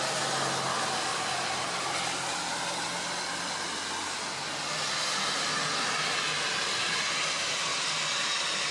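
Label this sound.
rain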